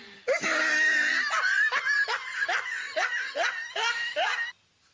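A woman laughing hard in a run of about eight short bursts, each rising in pitch, that stops abruptly near the end.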